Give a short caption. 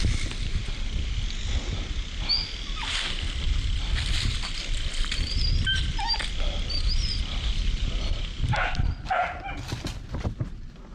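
A dog making short, high whimpering sounds over rustling movement.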